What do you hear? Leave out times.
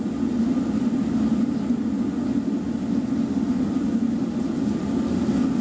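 Waste-oil burner firing a furnace made from an old oil drum, running with a steady, low rushing sound that does not change.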